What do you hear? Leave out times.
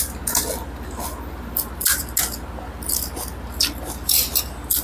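Crisp panipuri shells being cracked open with the fingers and crunched while being eaten: an irregular run of short, sharp cracks and crunches.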